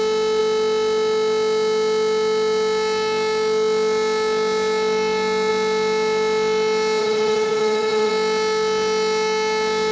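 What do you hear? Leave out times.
Electric rotary civil-defence siren spinning up.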